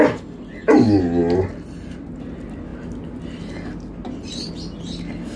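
Dog vocalizing twice while begging for food: a short whine that falls in pitch, then about a second later a longer, lower moaning whine.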